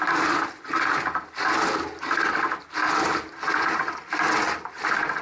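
Wooden churning stick spinning back and forth in a steel pot of curd, driven by a rope pulled alternately: a rhythmic swish and slosh of churning, about three strokes every two seconds, the stage where curd is churned into butter.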